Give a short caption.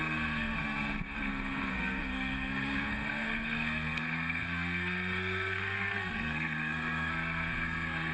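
1988 Honda CBR400RR's inline-four engine at racing revs, heard on board. Its pitch climbs in each gear and drops sharply at each gear change or throttle lift through the corners.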